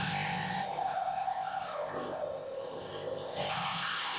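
Stihl MS 193 C two-stroke top-handle chainsaw carving into a wooden post at full throttle. Its note drops to idle about two seconds in, then revs back up to full speed about a second and a half later.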